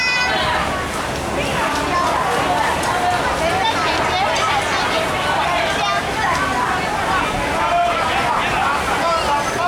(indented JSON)
{
  "title": "Ln., Dayong St., Zhonghe Dist., New Taipei City - Evening market",
  "date": "2012-01-21 16:43:00",
  "description": "Traditional market and children's playground\nSony Hi-MD MZ-RH1 +Sony ECM-MS907",
  "latitude": "24.99",
  "longitude": "121.52",
  "altitude": "15",
  "timezone": "Asia/Taipei"
}